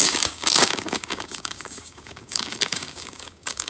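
Thin clear plastic packaging crinkling as a zip pouch and its wrapping are handled, in irregular rustling bursts, loudest in the first second.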